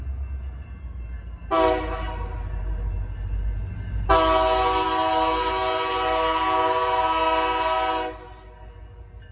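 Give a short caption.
Diesel freight locomotive blowing its multi-note air horn for a grade crossing as it approaches: six blasts, short and longer.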